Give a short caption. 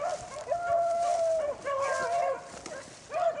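A pack of beagles baying on a rabbit's trail: several overlapping dog voices in short, repeated bawls.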